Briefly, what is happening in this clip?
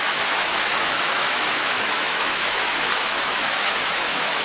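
Steady rush of water, growing gradually louder.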